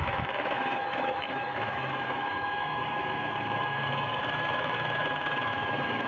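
Electric hand mixer running steadily, its twin beaters whirring through a runny egg-and-butter mixture in a plastic jug, with an even motor whine.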